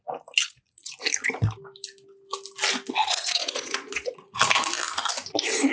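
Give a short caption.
A person eating close to the microphone, mukbang-style: chewing and biting noises in irregular bursts with short gaps between them.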